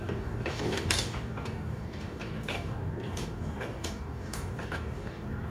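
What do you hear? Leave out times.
Scattered light clicks and taps of cats pawing dry kibble about in a plastic food puzzle feeder.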